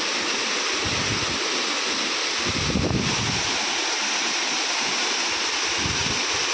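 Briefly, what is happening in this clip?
A 225-foot waterfall's falling water: a steady, even rush of noise.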